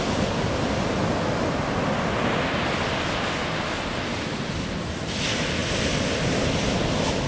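Ocean surf breaking and washing in on the beach, a steady rushing noise with wind on the microphone; a brighter hissing wash comes through about four and a half seconds in.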